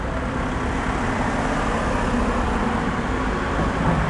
Bus Station, Nova Gorica, Slovenia - The sounds of cars on the road
The recording was made on the bus station overlooking the road.